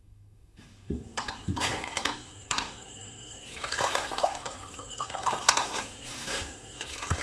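Water being poured and splashing in irregular spurts, with small knocks and clicks, starting about a second in.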